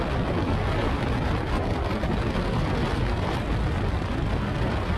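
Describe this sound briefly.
Yamaha R1 inline-four motorbike engine in a Phoenix R1 kit car running hard on track, heard from the open cockpit under heavy wind noise.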